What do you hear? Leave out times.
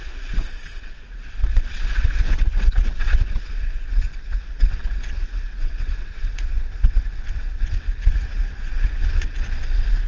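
Sled sliding fast down a packed-snow slope.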